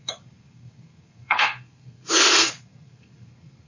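A brief sucking hiss, then a louder, longer slurp of about half a second: coffee being sucked noisily off a cupping spoon. This is the forceful cupping slurp that sprays the coffee across the palate to taste it.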